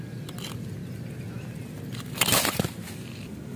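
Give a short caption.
Small handling noises as a fishing hook and line are worked out of a wallago catfish's mouth.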